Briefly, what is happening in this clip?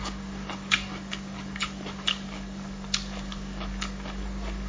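Close-miked chewing and crunching of raw cucumber slices, with many sharp, irregular mouth clicks and crunches. A steady low hum runs underneath.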